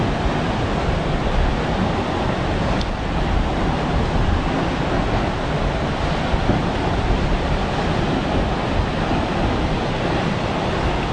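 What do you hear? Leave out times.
A tall waterfall, about 120 metres high, rushing and splashing into its basin in a loud, steady roar of falling water.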